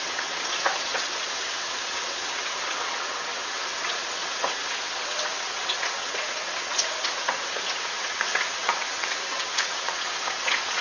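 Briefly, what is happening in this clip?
Batter-coated chicken strips deep-frying in a pan of hot oil: a steady sizzling hiss with many scattered sharp crackles and pops.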